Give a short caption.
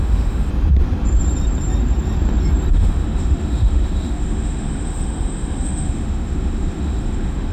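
Steady road traffic noise with a deep rumble from idling cars, vans and buses.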